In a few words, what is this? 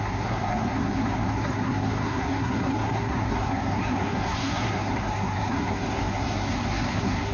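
truck engine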